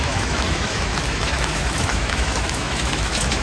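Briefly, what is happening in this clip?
Steady rain falling.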